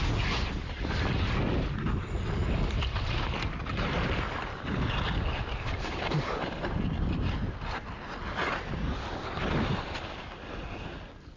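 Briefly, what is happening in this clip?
Wind buffeting the microphone of a skier moving downhill, a constant low rumble, with surges of hiss and scrape from skis carving on snow.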